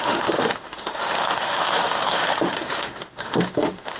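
Plastic packaging bags, a clear zip bag and foil anti-static bags, crinkling and rustling in irregular crackles as they are handled and opened, with two sharper crackles a little before the end.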